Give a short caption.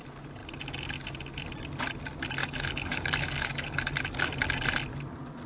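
Road and tyre noise heard inside a Honda Freed Hybrid's cabin as it drives.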